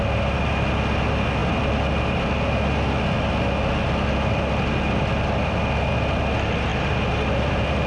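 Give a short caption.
Tractor engine running steadily while driving a roadside mower, with a steady high-pitched whine over the low engine sound.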